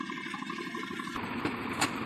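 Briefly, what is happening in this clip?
Heavy truck's diesel engine idling steadily.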